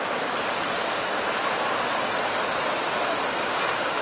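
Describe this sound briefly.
Steady wash of breaking surf, a continuous even hiss of waves with no distinct individual crashes.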